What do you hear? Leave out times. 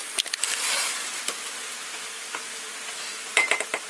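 Wooden spoon stirring soup in a metal pot, knocking and scraping against the sides in scattered clicks.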